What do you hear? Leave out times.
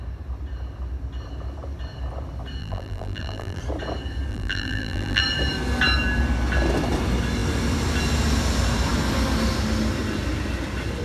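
Amtrak passenger train rolling past close by, wheels rumbling on the rails with some high wheel squeal.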